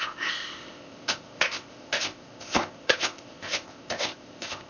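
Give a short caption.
A kitchen knife dicing red onion on a plastic cutting board.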